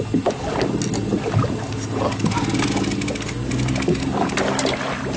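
A boat's motor running slowly with a steady low hum, and scattered light clicks and knocks on top.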